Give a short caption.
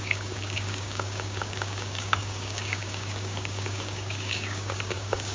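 Wooden stirring stick scraping and ticking against a small cup while thick black acrylic paint is stirred, with faint wet, sticky clicks scattered throughout. A steady low hum runs underneath.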